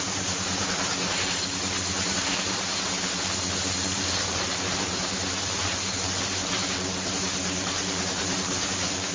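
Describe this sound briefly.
Ultrasonic tank running with glassware immersed in the liquid: a steady hiss of agitated, cavitating water over a low multi-tone hum and a faint high whine.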